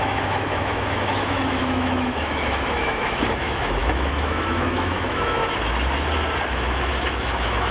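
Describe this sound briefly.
SDLG wheel loader's diesel engine working.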